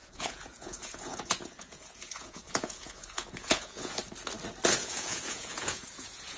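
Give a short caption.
Diamond painting kit packaging crinkling and crackling as it is worked open by hand without scissors.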